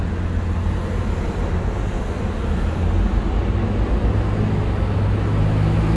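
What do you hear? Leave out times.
Road traffic on a town street.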